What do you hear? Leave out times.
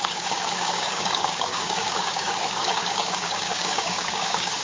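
Shallow stream water flowing and trickling steadily, a continuous even wash of sound with no pauses.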